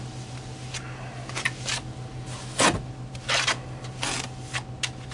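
Mason's trowel spreading and scraping veneer mortar onto the back of a natural stone ledger panel, a series of short, irregular scrapes.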